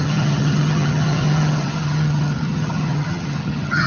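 An engine runs steadily at an even low pitch. A rooster starts crowing near the end.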